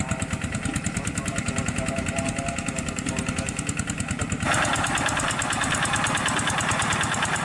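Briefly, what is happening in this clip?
Kubota RD 85 hand tractor's single-cylinder diesel engine running steadily with a rapid, even chugging while it pulls a plough through the paddy.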